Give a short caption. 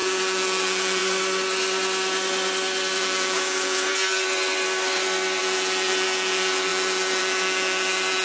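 Logosol H410 thickness planer running with a steady whine as a board is fed through and planed down to thickness.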